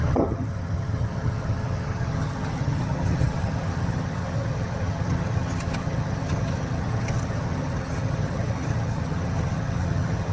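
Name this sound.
aerosol spray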